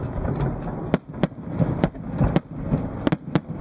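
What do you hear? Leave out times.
Fireworks display with aerial shells bursting one after another: a continuous low rumble of booms, with many sharp bangs throughout.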